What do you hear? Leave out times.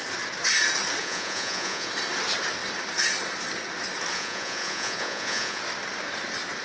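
Freight train of tank cars and covered hopper cars rolling past at close range: a steady rumble of steel wheels on rail, broken by a few irregular sharp clacks as the wheels pass over the rail joints.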